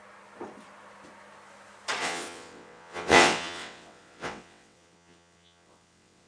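Baked pasta dish in a glass casserole being put into an electric oven: a short scraping rattle as it slides onto the oven rack, then the oven door shut with a bang and a lighter knock just after.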